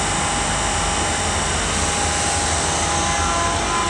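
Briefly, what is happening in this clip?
London Underground Central Line 1992 Stock tube train pulling out of the station, a steady loud rumble in the tunnel platform.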